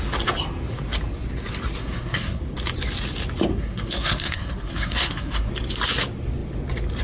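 Aluminium foil crinkling and rustling as a paper towel blots water off it and the foil is worked loose from the rim of a springform pan, with one sharp tap about halfway through.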